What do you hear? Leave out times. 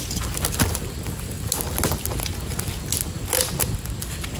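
Twig kindling fire crackling.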